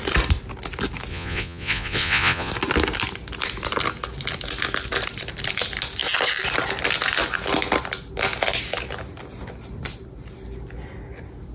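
Foil wrapper of a Pokémon booster pack crinkling and tearing as it is ripped open, loudest about six and a half seconds in.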